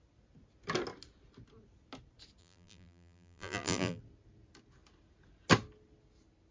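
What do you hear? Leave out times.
Rega Planet top-loading CD player being handled.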